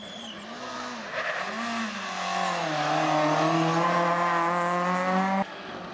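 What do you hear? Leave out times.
Rally car engines, one of them a Mitsubishi Lancer Evolution X, revving hard through a junction in several short clips cut together. Each time the engine note climbs steeply as the car accelerates out of the corner.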